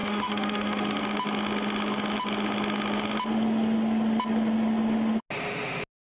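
Steady static hiss over a low electrical hum, with a short beep about once a second. It cuts off about five seconds in, gives a brief burst of brighter hiss, then stops.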